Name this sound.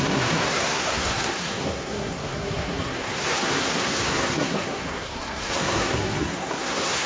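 ocean waves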